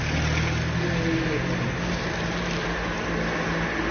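Steady low rumble of a motor vehicle's engine running, with a faint hum on top.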